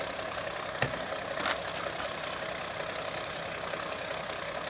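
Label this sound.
motor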